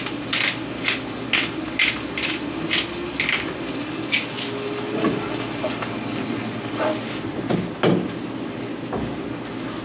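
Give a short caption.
Salt and pepper grinders twisted over a skillet of browned ground beef.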